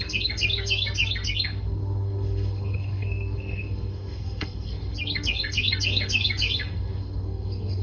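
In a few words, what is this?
bird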